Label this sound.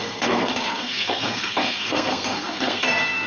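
spatula in pan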